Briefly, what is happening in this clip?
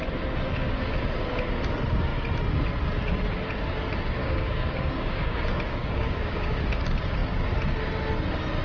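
Wind buffeting the microphone and steady tyre and road rumble from a hybrid bicycle coasting downhill at about 18 mph.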